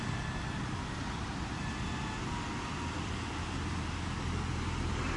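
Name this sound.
vehicle horn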